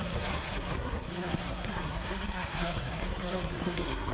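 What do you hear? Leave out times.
DJI Phantom quadcopter's electric motors and propellers buzzing, heard close up from the drone's own camera, with a rushing wash of air. The pitch wavers and shifts as the drone manoeuvres.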